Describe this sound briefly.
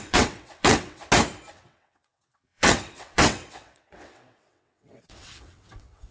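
Seven gunshots from a long gun.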